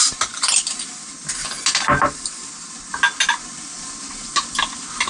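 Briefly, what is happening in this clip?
Glass beer bottle being opened.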